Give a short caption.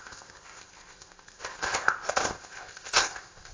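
White plastic shipping mailer crinkling and tearing as it is pulled open by hand.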